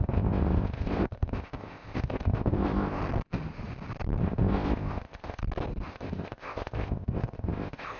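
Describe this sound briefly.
Heard from on board a high-power rocket.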